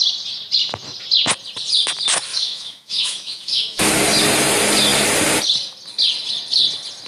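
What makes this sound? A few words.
bird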